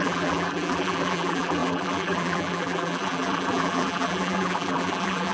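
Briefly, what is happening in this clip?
Simulated turbo V8 engine sound from a Sense Hobby ESS-One sound unit on an RC buggy.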